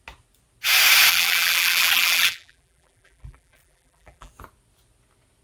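A pen-style cordless electric screwdriver runs steadily for about a second and a half, driving a screw into 3D-printed plastic parts; then a few faint knocks of the plastic parts being handled.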